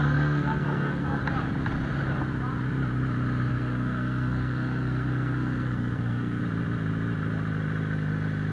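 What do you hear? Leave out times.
Suzuki Bandit 650N's carbureted inline-four engine running steadily while riding.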